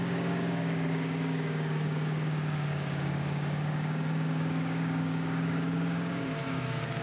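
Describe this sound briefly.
4x4 engines running under load at steady, held revs as a Jeep tows a Toyota up a muddy slope on a strap.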